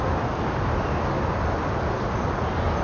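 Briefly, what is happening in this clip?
Steady outdoor background noise with a few faint, brief high chirps of birds.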